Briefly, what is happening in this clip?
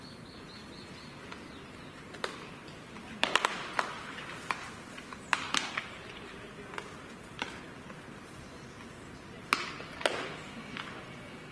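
Baseballs popping into leather gloves during warm-up catch: sharp, short smacks at irregular intervals, some in quick succession.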